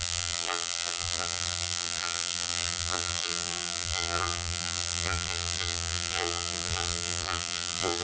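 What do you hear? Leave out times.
Sliced onions sizzling as they fry in ghee in a pressure cooker, stirred with a spatula that clicks and scrapes against the metal base over a steady frying hiss; the onions are being sautéed until soft.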